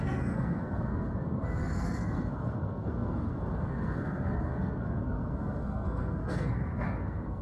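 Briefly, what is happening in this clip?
Covered hopper cars of a freight train rolling past at close range: a steady rumble of wheels on rail, broken by brief high-pitched wheel squeals about half a dozen times.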